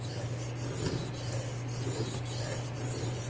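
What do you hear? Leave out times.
A D2 steel knife blade, clamped in a DMT aligner guide, scraped back and forth across a bench stone in quick, even strokes, grinding the bevel to raise a burr along the edge.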